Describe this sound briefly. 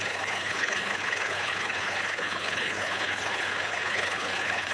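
Borewell drilling rig running steadily under load while drilling: a continuous engine and compressor drone with percussive hammering, as muddy water and cuttings are blown out of the bore hole.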